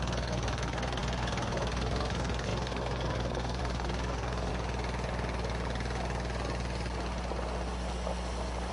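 ATV engine running steadily at low speed, a low hum that weakens a little about six and a half seconds in.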